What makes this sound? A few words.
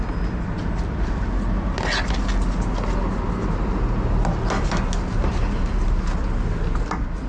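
serving ladle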